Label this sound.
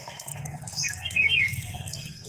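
bird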